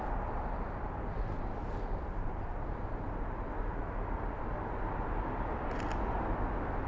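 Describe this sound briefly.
Wind rumbling on the microphone over steady outdoor city ambience.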